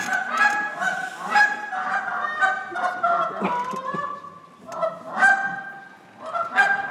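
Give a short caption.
A hand-blown goose call played as a contest routine: a series of short honks and clucks.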